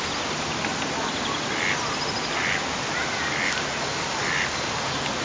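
Ducks quacking: four short quacks about a second apart in the second half, over a steady hiss of outdoor background noise.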